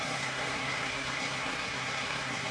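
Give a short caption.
Steady engine hum running at an even pitch.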